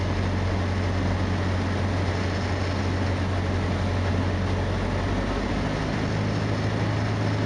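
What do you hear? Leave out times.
Cessna 152's four-cylinder Lycoming O-235 engine and propeller running steadily in flight, heard inside the cabin as a constant low drone.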